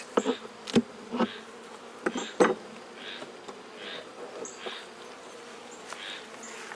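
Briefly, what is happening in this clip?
Honey bees buzzing steadily around an opened hive.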